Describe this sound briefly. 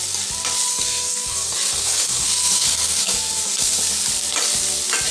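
Vegetables sizzling in hot oil in a stainless steel kadhai while a steel spoon stirs them, scraping and clinking against the pan throughout.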